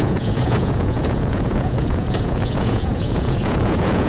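Rollercoaster train running on its track, a steady loud rumble with wind on the phone's microphone and scattered sharp clacks from the wheels and track.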